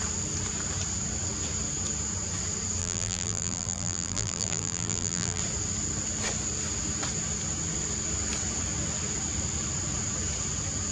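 Steady high-pitched insect drone, unbroken, over a low background rumble, with a few faint ticks.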